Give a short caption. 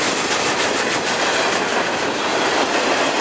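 Freight train cars rolling past, steel wheels running steadily on the rails.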